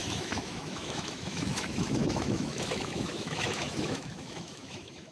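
Water sloshing and splashing against an inflatable dinghy, with wind buffeting the microphone and a few light knocks; the loudest splash comes about two seconds in. It cuts off abruptly near the end.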